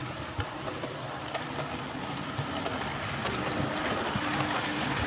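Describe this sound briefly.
Model freight train running on the layout's track: a steady rolling rattle with small clicks from the cars' wheels. It grows louder as the cars pass close.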